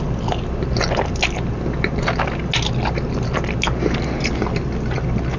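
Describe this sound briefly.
Close-miked mouth sounds of a man eating truffle cream pasta: chewing noodles.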